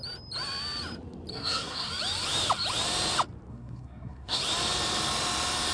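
Cordless drill drilling out a broken screw, run in three bursts with short pauses between them. The motor whine wavers up and down in the middle burst as the bit catches, then holds steady through the last and loudest burst.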